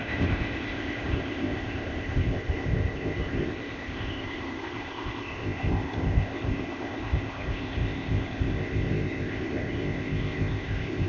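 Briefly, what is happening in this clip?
Indian Pacific passenger train carriages rolling past on the rails: a steady rumble of wheels on track.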